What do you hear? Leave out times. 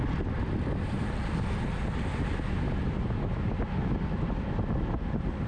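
Steady, loud wind buffeting the microphone of a camera riding along at race speed on a bicycle.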